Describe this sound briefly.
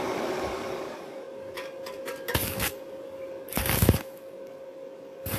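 Stick-welding arc tacking thin galvanized square tubing.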